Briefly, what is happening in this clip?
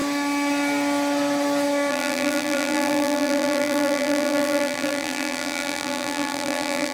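Two Trees TTC450 hobby CNC router's spindle running with a steady whine while a 30-degree V-bit carves a relief into plywood on the finishing pass, the cutting noise rising and falling a little as the bit moves.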